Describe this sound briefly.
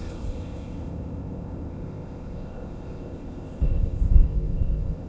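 Suzuki Jimny driving: steady engine and road rumble.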